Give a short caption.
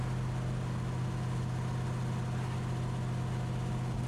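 Big-block 396 Chevrolet V8 of a 1981 Monte Carlo heard from inside the cabin, running at a steady cruise with an even, constant low drone and road noise.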